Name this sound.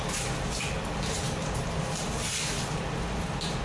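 room tone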